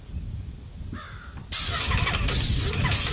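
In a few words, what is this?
paint sprayer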